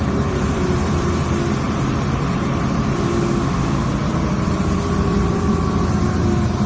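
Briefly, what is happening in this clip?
Excavator's diesel engine and hydraulic auger drive running steadily under load as the auger bores its drill pipe down into the soil.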